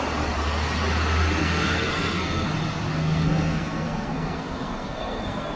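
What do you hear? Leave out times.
A road vehicle passing close by on a city street.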